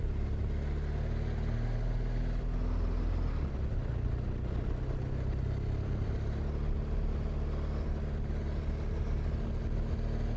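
BMW R1200GS Adventure motorcycle's boxer-twin engine running steadily while riding, a loud continuous rumble mixed with rushing wind and road noise.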